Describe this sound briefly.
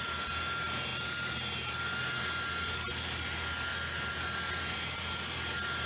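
Electric rotary polisher running steadily, its buffing pad working a polished metal aircraft skin during brightwork polishing: a continuous motor whine that wavers slightly in pitch.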